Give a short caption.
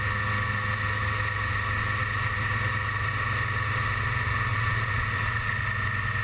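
BMW K1300S inline-four motorcycle cruising at steady speed, its engine running evenly under a constant wash of road noise.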